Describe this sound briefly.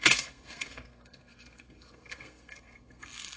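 Hands working a metal Altoids tin and a hot glue gun: scattered clicks and knocks.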